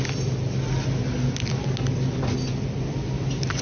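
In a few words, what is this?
plastic packaging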